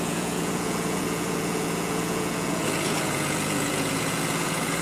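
Diesel farm machinery engines running steadily, a tractor and a combine harvester. The low rumble changes about two and a half seconds in.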